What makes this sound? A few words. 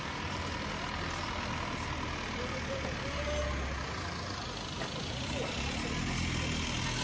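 vehicle engine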